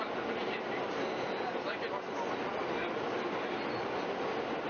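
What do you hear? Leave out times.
R160A subway car in motion, heard from inside the car: a loud, steady rumble of the wheels on the rails and the car body.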